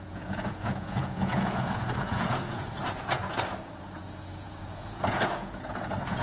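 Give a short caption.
Komatsu PC200 excavator's diesel engine running and revving up and down under hydraulic load, with repeated sharp knocks and clanks as the bucket works broken asphalt.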